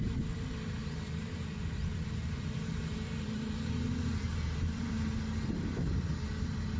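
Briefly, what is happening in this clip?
Volvo crawler excavator's diesel engine working steadily while it digs and dumps soil, its note swelling under load now and then, with scattered knocks and thuds from the bucket and falling soil.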